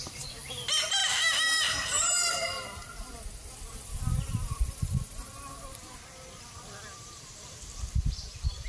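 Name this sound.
bee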